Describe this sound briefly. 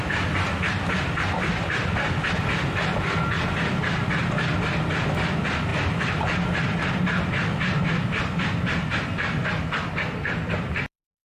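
Steam-hauled train of coaches passing and drawing away, with a fast, even beat that keeps up steadily.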